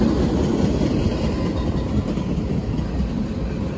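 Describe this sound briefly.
Long mixed freight train of boxcars and tank cars rolling past close by: a steady rumble of steel wheels on rail.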